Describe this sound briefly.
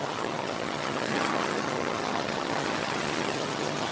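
Ocean surf breaking and washing in over the shallows, a steady rush of water that swells and eases as each wave comes in.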